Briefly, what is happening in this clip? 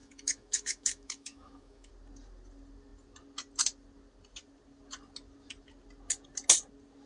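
Small steel coil spring and 3D-printed plastic parts handled between the fingers: scattered runs of light clicks and ticks as the spring is worked into the part, over a faint steady low hum.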